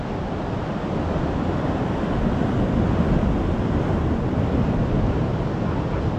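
Ocean swell washing and breaking against a coastal sandstone rock shelf, a steady surf wash, with wind gusting across the microphone.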